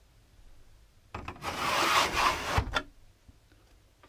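A pleated blind being drawn down over a motorhome door window, a rubbing, sliding sound of the blind running in its frame for about a second and a half, ending with a light knock as it stops.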